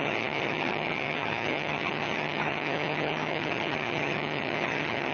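Hot rolling mill for steel bars running: a steady, even machinery noise from the rolling stands and roller tables, with no distinct knocks or rhythm.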